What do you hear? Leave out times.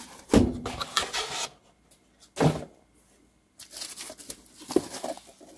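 Bubble wrap crinkling and rustling as it is handled around a small box, in short bursts with quiet gaps between.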